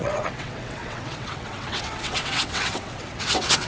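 Fabric and nylon rustling and scraping as a flashlight is pushed into the elastic loop of a cloth EDC organiser pouch, in a few short bursts in the second half.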